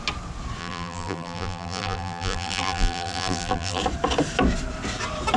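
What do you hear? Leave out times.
Long flathead screwdriver scraping and clicking inside the engine bay as it is worked against the cooling fan assembly's locking tabs to pry them out.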